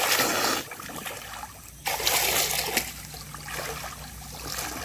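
Creek water splashing and sloshing as people wade and lunge through it chest-deep. There are two louder bursts of splashing, one in the first second and one about two seconds in, with quieter sloshing between them.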